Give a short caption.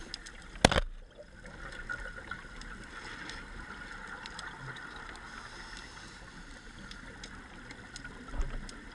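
Underwater scuba-dive sound picked up through a camera housing: a steady low rumble and hiss of water.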